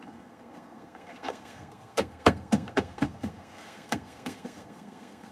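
A quick run of sharp knocks and taps, most of them bunched in the middle, from the rubber door seal being pushed and thumped back onto the body flange over the plastic B-pillar trim.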